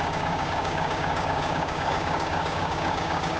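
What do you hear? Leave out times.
A 1979 Scania 141's V8 diesel engine idling steadily.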